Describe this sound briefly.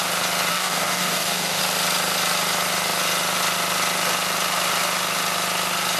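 Small single-cylinder diesel engine running steadily at a constant speed, driving a coconut-frond shredder while fronds are fed in.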